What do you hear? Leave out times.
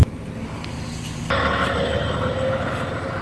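Train sounds in several short clips joined by abrupt cuts: a loud low hum from inside a rail vehicle.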